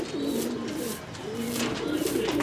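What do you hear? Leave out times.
Domestic tumbler pigeons cooing continuously, a low rippling warble.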